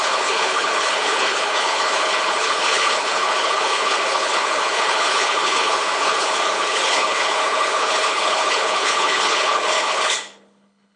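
HBM 128 metal band saw running and cutting through metal, a steady motor hum under the blade's rasping. About nine and a half seconds in it stops abruptly and the motor winds down as the automatic switch trips just before the cut is finished, so the shutoff is set too early.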